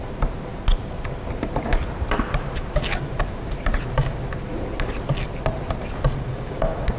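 Two metal spatula blades scraping and tapping on a glass plate while moist soil paste is mixed for a liquid limit test: irregular sharp clicks and short scrapes, several a second.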